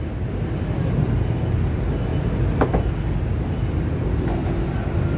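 Steady low rumble of background noise, with one sharp clink a little under three seconds in.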